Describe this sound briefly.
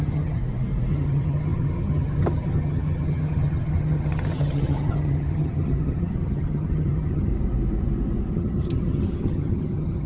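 Steady low rumble inside a car's cabin, with a few faint clicks scattered through it.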